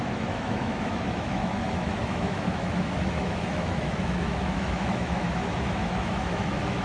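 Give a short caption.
Steady air noise of a paint spray booth's ventilation fans, an even rushing sound with a constant low hum underneath.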